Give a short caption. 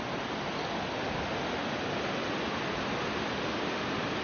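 Rushing river whitewater over rocks.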